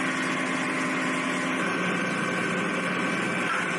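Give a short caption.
Car ferry's diesel engines and machinery running with a steady drone, heard from the deck.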